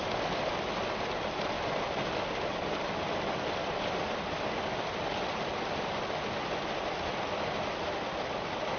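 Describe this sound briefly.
Heavy rain falling steadily, an even, unbroken downpour.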